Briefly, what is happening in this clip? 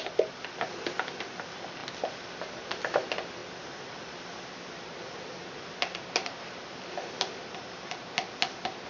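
A spatula scraping and tapping against the inside of a plastic pouring cup, making a run of irregular sharp clicks and ticks, as the last of the thickening cold-process soap batter is scraped out.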